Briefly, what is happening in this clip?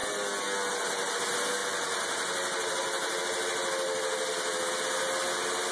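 1976 Arctic Cat 340 Supermod's liquid-cooled two-stroke twin running steadily just above idle.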